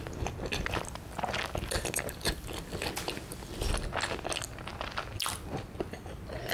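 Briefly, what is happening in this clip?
A mouthful of plain white bread being bitten and chewed close to the microphone, with irregular sharp mouth clicks throughout.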